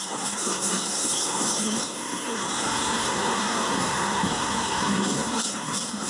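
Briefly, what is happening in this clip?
Steady hiss of argon-CO2 gas escaping from a pinhole leak in a refrigerator's copper refrigerant line, with the system pressurized to about 85 PSI. A few light clicks sound over the hiss.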